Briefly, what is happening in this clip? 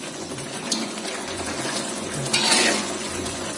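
Metal spoon stirring and scraping through simmering potatoes in a metal wok, over the steady hiss of the cooking. A few sharper scrapes of the spoon against the pan stand out.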